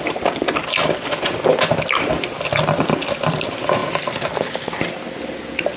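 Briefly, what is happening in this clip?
A person chewing and biting fast food close to the microphone, mostly French fries, with a run of short crunches and clicks.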